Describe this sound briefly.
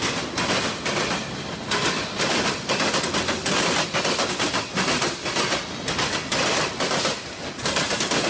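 Freight cars of a passing train, boxcars and covered hoppers, rolling by close at hand: a loud, continuous rush with rapid clattering of steel wheels on the rails.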